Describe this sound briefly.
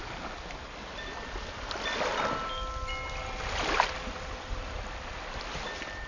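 Koshi chime bells tinkling in scattered clear notes of several pitches over small sea waves washing onto a sandy beach.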